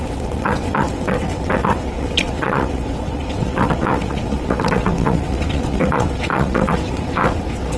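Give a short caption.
Gloved hands squishing raw chicken drumsticks through a liquid marinade in a glass bowl: wet squelches and light taps against the glass, over a steady low hum.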